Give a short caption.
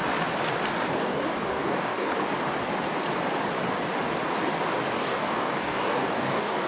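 Steady rush of water from a small river rapids.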